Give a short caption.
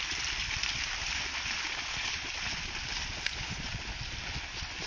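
Steady wash of surf and wind noise on the beach, with wind rumbling on the microphone.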